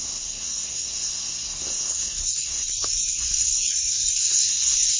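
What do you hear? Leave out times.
Rattlesnake rattling its tail.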